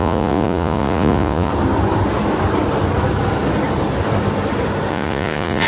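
Ginger washing machine running: water splashing onto ginger roots over a steady low machine rumble. A few sharp knocks come just before the end.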